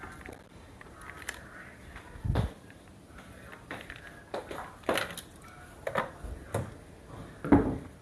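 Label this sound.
spoon and plate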